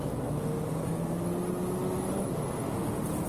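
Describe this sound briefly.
Car engine and road noise while driving.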